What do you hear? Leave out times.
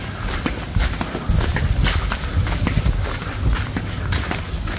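Footsteps of someone walking along a concrete path: a run of light, uneven taps over a low background rumble.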